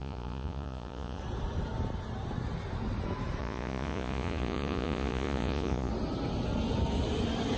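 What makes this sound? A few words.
forklift engine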